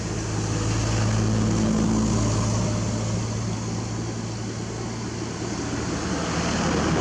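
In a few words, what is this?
vehicle engine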